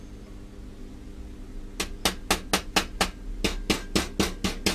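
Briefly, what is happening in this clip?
MIG welder tack-welding iron scrolls together.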